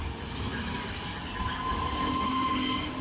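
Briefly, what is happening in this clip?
Regional passenger train running past close alongside a station platform.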